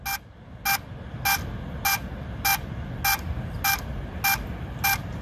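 DJI Mavic Mini drone on the ground sounding an ESC error beep code: about ten short, evenly spaced beeps a little over half a second apart, growing louder over the first few. The owner traces the error to a warped left propeller that makes its motor spin abnormally and work too hard.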